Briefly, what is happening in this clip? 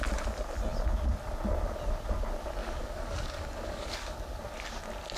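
Wind rumbling on the microphone, with a faint steady hum and occasional footsteps on the stony foreshore.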